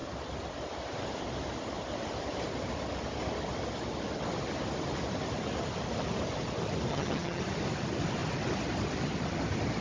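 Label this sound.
floodwater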